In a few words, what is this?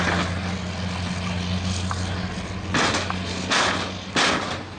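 vehicle engine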